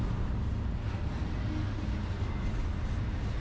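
Double-stack intermodal freight cars rolling slowly past: a steady rumble of steel wheels on the rail with a few faint clicks.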